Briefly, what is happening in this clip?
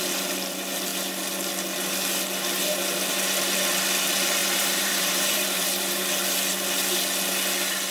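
Chicken curry bubbling and sizzling as it simmers in an open non-stick pan, with a steady low hum underneath.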